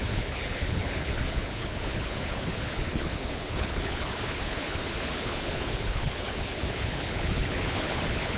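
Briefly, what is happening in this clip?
Lake Huron waves washing and breaking among rocks at the shoreline, a steady wash of water noise, with wind gusting on the microphone in a low, uneven rumble.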